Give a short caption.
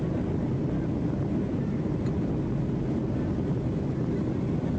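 Airliner cabin noise: the engines and airflow heard from inside the cabin as a steady low rumble while the plane moves along the ground.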